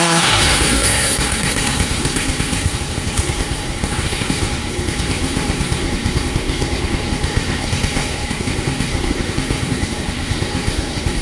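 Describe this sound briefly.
Husqvarna 572 XP two-stroke chainsaw idling.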